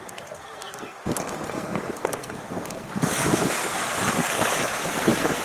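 Wind blowing across the microphone over choppy river water, with waves splashing around a small inflatable boat. The noise gets louder in two sudden steps, about a second in and again around three seconds in.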